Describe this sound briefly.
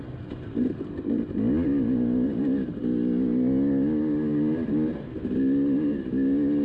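Dirt bike engine revving up and down as it is ridden along a trail.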